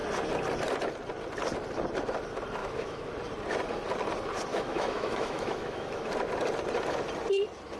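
Scooter rolling over a rough village road with its engine hum dropped away, body panels and parts rattling and clattering. About seven and a half seconds in there is one short, loud beep.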